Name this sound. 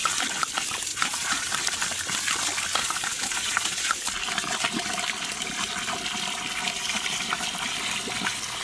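pouring water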